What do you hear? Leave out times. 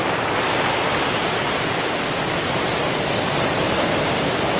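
Heavy ocean surf breaking and washing up the beach.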